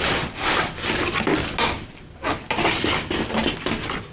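Cardboard box and paper leaflet rustling and crinkling as they are handled and pulled out of the packaging, in irregular rustles with the loudest near the middle and just before the end.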